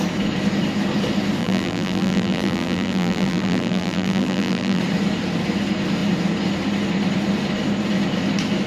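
Steady low mechanical hum with a light hiss, unchanging throughout, with a faint click near the end.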